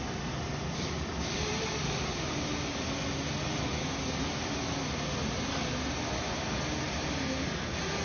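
Steady rush and hum of industrial machinery running, with a faint tone that wavers and drifts slowly in pitch.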